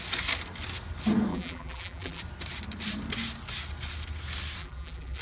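A flat paintbrush stirring thinned, watery paint on a ceramic plate: a run of short, irregular brushing and scraping strokes as the bristles drag across the plate.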